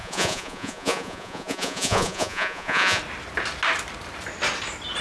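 Irregular wooden knocks and clunks as tongue-and-groove timber roof boards are handled and set onto the walls of a log-cabin shed, the loudest about three seconds in.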